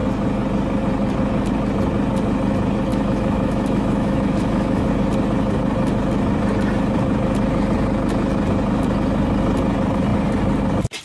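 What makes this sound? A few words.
vehicle engine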